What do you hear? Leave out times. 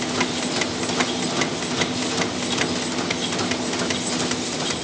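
Dakiou PY-950 roll-fed paper die-cutting and creasing machine running at high speed, about 157 cuts a minute: a steady, rhythmic mechanical clatter over a constant high hiss.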